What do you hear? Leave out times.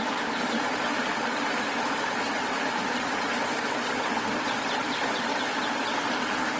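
Small creek running steadily, water rushing over a shallow riffle.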